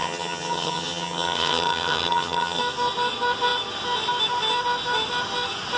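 Vehicle horns honking in short repeated beeps, several a second, a protest honk from a line of transport vans, over steady street traffic. A bus engine is heard pulling past at the start.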